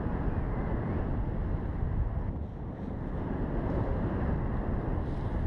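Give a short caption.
Airflow buffeting a paraglider pilot's point-of-view camera microphone in flight: a loud, steady, low wind rumble.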